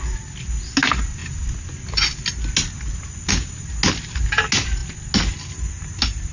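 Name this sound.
knocks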